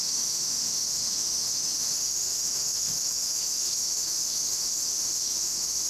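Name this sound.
cicada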